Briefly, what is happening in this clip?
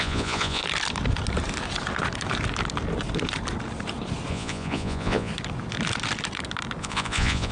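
Eternabond sealing tape being worked onto a van's metal roof by hand: irregular crinkling and crackling of the tape and its peeled-off release backing.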